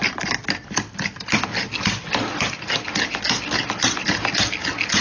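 A fork beating pancake batter in a ceramic bowl, clinking against the bowl's side in quick, uneven clicks, a few a second.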